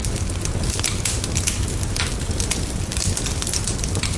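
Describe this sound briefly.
Wood fire burning, with irregular sharp crackles and pops over a steady low rumble; a few pops are louder than the rest.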